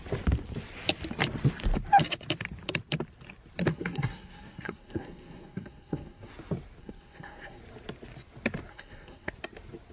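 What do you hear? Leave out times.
Handling noise from a camera and a person shifting about inside a car's cabin.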